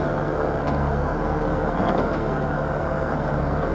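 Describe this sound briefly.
Backhoe loader's diesel engine running steadily at idle, heard muffled with its low hum shifting slightly now and then.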